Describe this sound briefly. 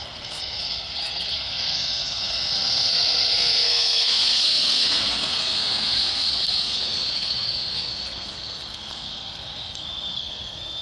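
Taft Hobby Valkyrie RC jet's 90 mm electric ducted fan whining in flight.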